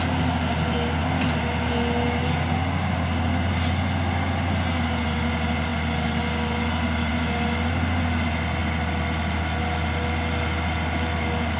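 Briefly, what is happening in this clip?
Diesel engines of a Volvo excavator and a dump truck running steadily as the excavator digs and loads soil.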